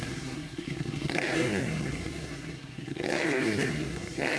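KTM 1290 Super Duke R's 1301 cc V-twin, fitted with a titanium aftermarket exhaust, revved three times while parked. Each blip rises quickly and falls back toward idle.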